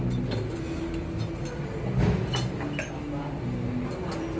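Glass and dishware clinking in a few short, sharp knocks at a self-service drink counter, over a steady murmur of restaurant background noise.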